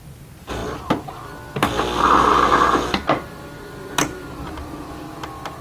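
Saeco Exprelia Evo superautomatic espresso machine starting the coffee part of a cappuccino: its grinder whirs for about a second and a half, with sharp clicks and clunks of the brew unit before and after, then a fainter steady machine whir.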